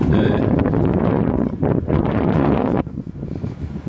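Wind buffeting the camera microphone with a low rumble, strong for about three seconds and then easing off.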